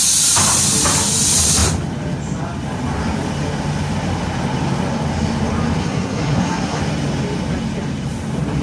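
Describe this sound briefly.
Inside a Neman 5201 city bus.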